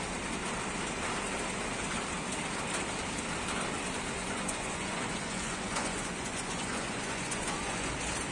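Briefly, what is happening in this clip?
Heavy rain pouring down, a dense, steady hiss with scattered sharp taps of drops striking close by.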